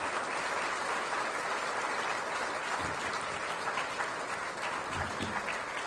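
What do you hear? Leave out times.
Large audience applauding.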